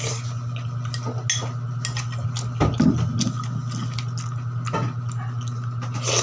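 A person eating: a spoon clicking and scraping on a plate with soft chewing sounds in between, a few louder knocks scattered through. A steady low hum runs underneath.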